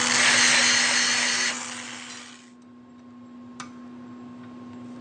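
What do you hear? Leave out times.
Fein WPO 14-25 E rotary trim sander with a drum sanding sleeve running against a ground weld on 304 stainless steel square tubing, blending the weld into the surrounding metal: a loud high grinding over a steady motor hum.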